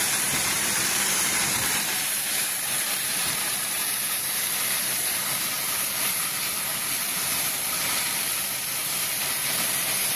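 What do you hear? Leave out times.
Oxy-fuel cutting torches on a gantry CNC flame cutting machine hissing steadily as they cut through steel plate.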